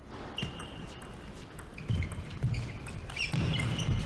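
Table tennis rally: sharp knocks, a fraction of a second to a second apart, as the ball is struck by rubber-faced paddles and bounces on the table, with short squeaks of players' shoes on the court floor.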